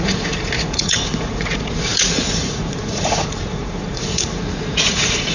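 Someone eating shaved ice: a few faint crunches and sharp clicks over quiet room tone, two close together about a second in and the loudest about two seconds in.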